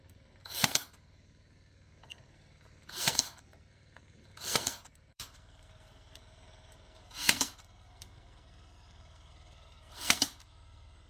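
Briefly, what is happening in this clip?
A hand tool cutting.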